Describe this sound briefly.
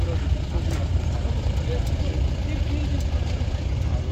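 Outdoor background noise: a steady low rumble with indistinct voices of a group talking in the background.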